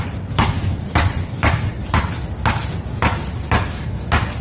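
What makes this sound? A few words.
basketball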